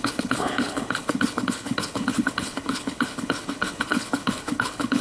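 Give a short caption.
Hand screwdriver driving a wood screw through a steel ring plate into the wooden birdhouse.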